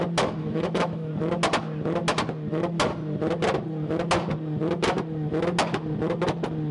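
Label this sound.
car engine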